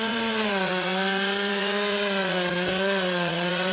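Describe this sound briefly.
Long-bar two-stroke chainsaw running under load as it cuts down through a large iroko log.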